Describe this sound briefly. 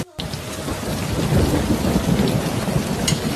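Rain-and-thunderstorm ambience.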